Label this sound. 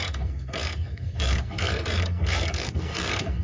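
ratchet wrench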